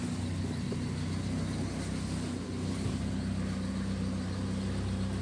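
The 1985 Mercedes 230 TE's 2.3-litre four-cylinder petrol engine idling steadily.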